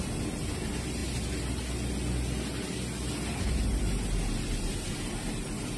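Fiber laser cutting machine with a 6 kW laser source cutting sheet metal, now working normally after its control board and power supply board were replaced. It makes a loud, steady hiss over a low rumble that swells about four seconds in.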